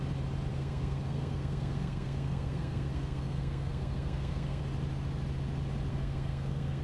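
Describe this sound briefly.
Robinson R44 helicopter in flight, heard from inside the cabin: its piston engine and rotors make a steady, loud drone with a strong low hum that holds unchanged throughout.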